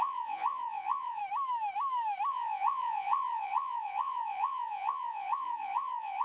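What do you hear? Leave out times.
Indian police siren in a fast yelp.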